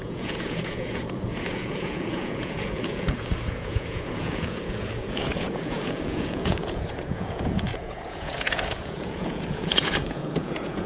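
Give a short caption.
Steady wind noise buffeting the microphone out on open water, with scattered light clicks and knocks from the baitcasting reel, the rod and the fish being handled in a plastic fishing kayak.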